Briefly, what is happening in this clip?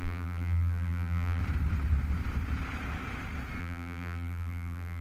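Wind buffeting the microphone of a camera on a paraglider in flight.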